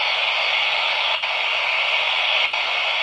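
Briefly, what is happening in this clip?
Radio static hiss from a P-SB7 spirit box sweeping through radio stations.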